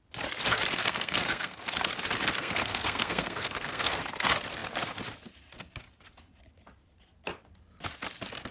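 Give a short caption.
Brown packing paper and plastic parts bags crumpling and crinkling as a cardboard box is unpacked by hand, in irregular bursts with short pauses between them.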